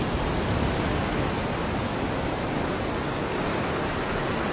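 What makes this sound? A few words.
surf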